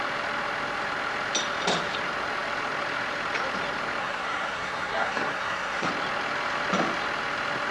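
Heavy vehicle engine idling steadily while a boat hull is craned onto a low-loader, with a few sharp knocks. The sound drops away abruptly near the end.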